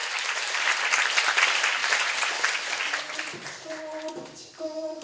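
Audience applause that dies down; about three seconds in, an a cappella group comes in with held chord notes, broken off briefly twice.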